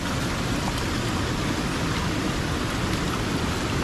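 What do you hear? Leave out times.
Steady rush of a mountain headwater stream's water running over rocks.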